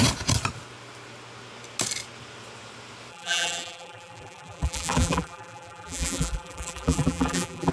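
Cardboard box being handled and opened by hand: scattered sharp knocks and scrapes with a short rustle, and a quick cluster of knocks near the end.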